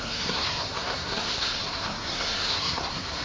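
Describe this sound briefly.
Hands scrubbing a thickly lathered head of hair, making the wet squishing of shampoo foam on the scalp.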